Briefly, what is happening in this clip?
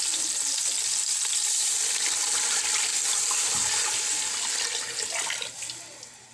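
Water poured in a steady stream into a hot pot of seared beef shanks, splashing and sizzling on the hot oil.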